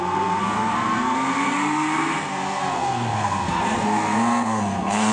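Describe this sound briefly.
Mercedes-Benz 124-series coupé rally car's engine driven hard, its revs rising and falling again and again through gear changes and lift-offs for the bends. Several passes follow one another with short breaks between them.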